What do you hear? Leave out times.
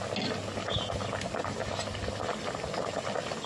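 Curry broth at a rolling boil in an aluminium pot, bubbling with many small irregular pops and crackles.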